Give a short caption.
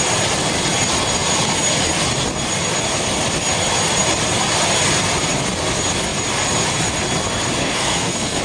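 Parked ATR 72's Pratt & Whitney PW127 turboprop engine running steadily on the stand: a constant rushing noise with a thin high whine on top.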